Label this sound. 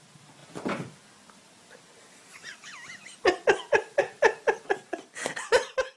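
voice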